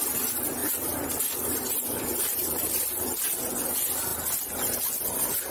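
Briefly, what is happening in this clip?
Footsteps crunching and shuffling through dry leaf litter and undergrowth at a brisk walk, with constant rustling and a faint steady hum.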